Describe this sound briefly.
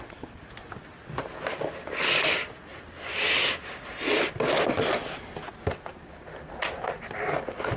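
Cardboard retail box being opened by hand: its flaps and seal tabs are pried and pulled loose, giving irregular scraping and rubbing of cardboard with frequent sharp clicks and small tears.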